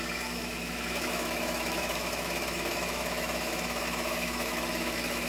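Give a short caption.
Wen scroll saw running steadily and cutting a wooden spoon blank, the blade's fast up-and-down chatter with a steady motor hum; the sound dips briefly a few times as the cut changes.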